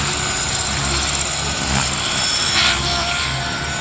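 Large scale RC model of an Aérospatiale SA 315B Lama helicopter flying: steady rotor beat underneath a steady high turbine whine from its onboard turbine sound module.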